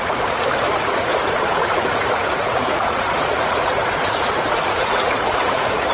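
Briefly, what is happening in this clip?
River water running steadily, a constant rushing trickle with no change in level.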